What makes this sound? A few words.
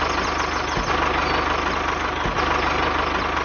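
tractor engine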